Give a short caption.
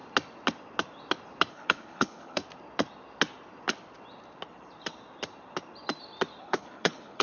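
Hatchet chopping a fresh birch spoon blank held against a rotten log.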